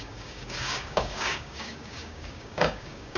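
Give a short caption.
Hands patting and pressing soft scone dough into a round on a floured wooden board.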